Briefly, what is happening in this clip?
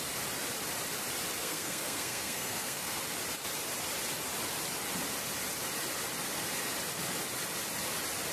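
Waterfall in full flow, the falling water making a loud, steady rushing noise.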